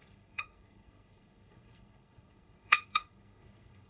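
Light clinks as a basting brush and sauce bowl knock against the metal oven rack while barbecue sauce is brushed onto whole fish. There are two faint taps near the start, then two louder ringing clinks close together about three seconds in.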